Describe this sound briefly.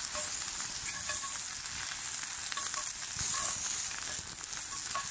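Sausage and vegetable slices sizzling in a hot cast-iron skillet over campfire coals: a steady, high frying hiss with small ticks and pops.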